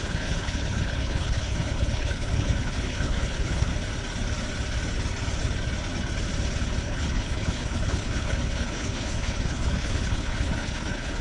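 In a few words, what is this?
boat engine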